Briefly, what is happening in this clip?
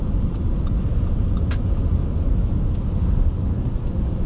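In-cabin noise of a 2008 Audi A6 C6 Avant with the 2.4-litre petrol V6, cruising at motorway speed: a steady low rumble of engine, tyres and road.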